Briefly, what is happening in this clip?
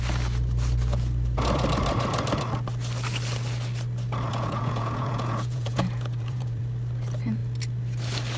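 Brother computerized sewing machine stitching in short runs.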